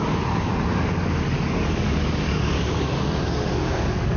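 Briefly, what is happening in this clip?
Busy city street traffic.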